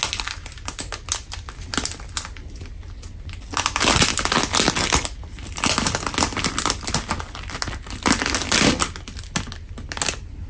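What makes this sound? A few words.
plastic packaging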